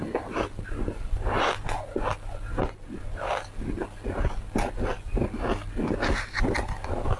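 Refrozen white ice being bitten and chewed up close: a quick, irregular run of crisp crunches and crackles.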